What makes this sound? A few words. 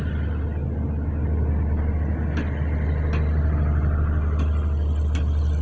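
train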